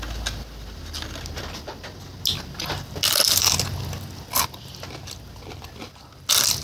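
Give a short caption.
Close-miked mukbang eating: soft scattered clicks and squishes of a hand mixing rice and soyabean chunk curry on a plate.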